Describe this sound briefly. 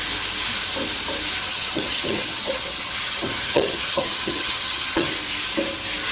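Wooden spoon stirring and scraping vegetables in a nonstick pot, with the steady sizzle of the food frying underneath. Frequent short knocks of the spoon against the pot.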